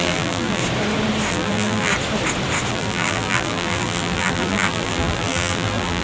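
Pen writing on notebook paper, very faint: a few soft scratching strokes spread through otherwise near silence.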